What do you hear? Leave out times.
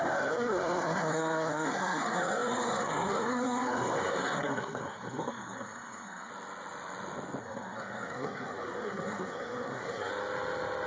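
Paramotor engines with caged propellers buzzing as powered paragliders fly low past.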